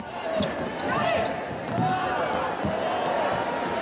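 A basketball bouncing on a hardwood court, three thuds at uneven intervals, with voices in a large arena.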